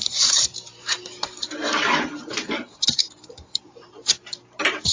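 Handling noise from the camera as it is picked up and carried: rubbing and scraping right against the microphone, with scattered clicks and a sharp knock near the end.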